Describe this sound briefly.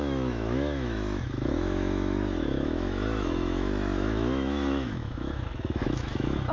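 Dirt bike engine working hard up a steep, rutted hill climb, its revs rising and falling over and over.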